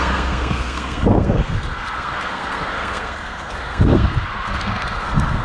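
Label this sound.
car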